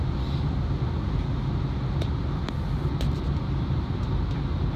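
Steady low hum inside a Flexity tram standing still, with road traffic passing outside. One sharp click sounds about two and a half seconds in.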